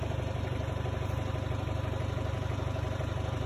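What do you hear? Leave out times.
Car engine idling steadily, heard from inside the car, a constant low hum with no change in speed.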